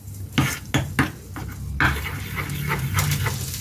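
A spoon stirring thick semolina batter in a steel bowl, with a few sharp clicks as it knocks the bowl. The loudest knock comes about two seconds in.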